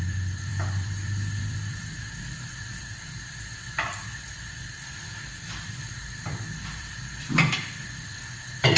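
Potato pancakes sizzling faintly in oil in a frying pan, with a few sharp clattering knocks of kitchen utensils; the loudest two come near the end.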